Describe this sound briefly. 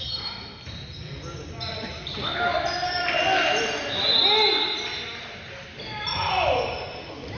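A basketball bouncing on a hardwood gym floor, with sneakers squeaking sharply a couple of times, echoing in a large gymnasium, over people talking.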